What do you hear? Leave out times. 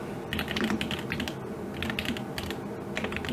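Typing on a computer keyboard: short bursts of keystrokes with brief pauses between them.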